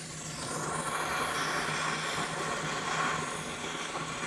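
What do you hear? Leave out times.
Hot air rework gun blowing a steady hiss onto a laptop motherboard, heating a surface-mount chip to desolder it.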